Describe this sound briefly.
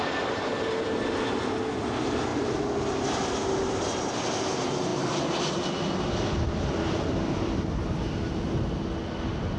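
Airbus A340-300 airliner on landing approach, its four CFM56-5C turbofan engines running as it passes low and close.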